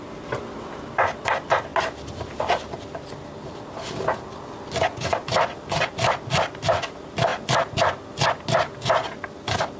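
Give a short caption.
Kitchen knife chopping fresh broad bean pods into thin rounds on a wooden cutting board.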